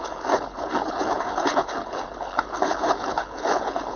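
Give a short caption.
Inside the cabin of a Subaru Impreza driven flat out on a dirt autocross course: a loud, dense crackling rush of engine and loose mud and stones pelting the car's underside and bodywork, with no clear engine note standing out.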